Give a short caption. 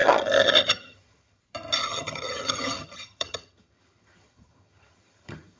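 Serrated bread knife sawing through a pan-baked apple cake.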